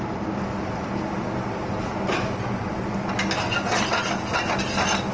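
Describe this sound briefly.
Mixed vegetables sizzling as they hit hot butter and garlic in a frying pan.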